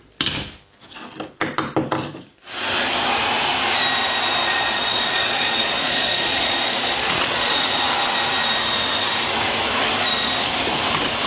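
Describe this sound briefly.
Film-faced plywood parts being broken out of a CNC-milled sheet and handled on a workbench, with irregular wooden knocks and clatter.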